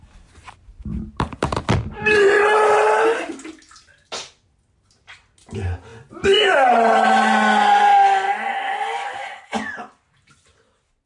Content warning
I’m always chuckling at characters who vomit in shows because they usually just cough and spit up. Mine action is quite loud, violent, and rough. There’s really no way to do this stealthily.
ill, vomit, Natsot, sick, vomiting